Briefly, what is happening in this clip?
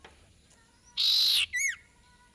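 Caged sirtu songbird calling.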